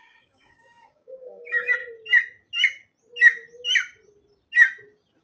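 Bird chirping: a run of about seven short, sharp calls, starting about one and a half seconds in and spaced roughly half a second apart.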